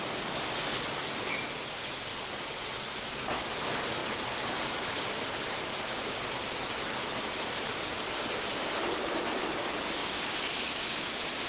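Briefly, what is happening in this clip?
WashTec SoftWash rollover car wash at work.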